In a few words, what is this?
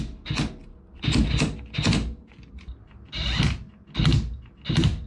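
impact wrench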